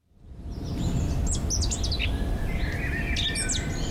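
Birds chirping and whistling over a steady low outdoor rumble, fading in about half a second in: short high chirps in quick runs, with a longer held whistle in the middle.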